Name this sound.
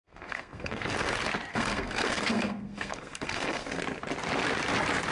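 plastic bag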